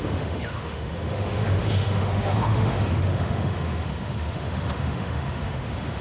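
Toyota 4Runner's 4.0-litre V6 running at low revs as the SUV crawls over rock, a steady low hum that swells a little louder about one and a half seconds in as it pulls up over the boulders, with a few faint clicks.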